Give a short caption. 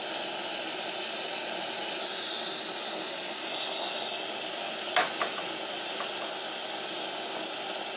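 Butane field soldering iron, its tip taken off so it blows hot gas like a torch, hissing steadily while it heats warped plastic drone prop guards to soften them.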